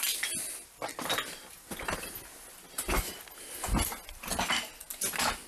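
Footsteps crunching over loose broken rock and rubble, an irregular step every half second to a second, with stones shifting and clinking underfoot.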